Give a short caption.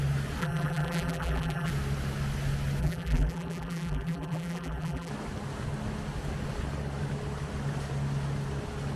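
Outboard motor of a Tahoe T16 boat running steadily under way, a low even hum, with water and wind rushing past.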